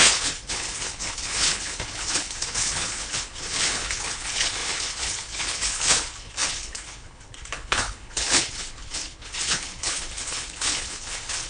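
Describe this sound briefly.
Clear plastic zip-lock bag crinkling in gloved hands as it is opened and handled, in irregular rustles.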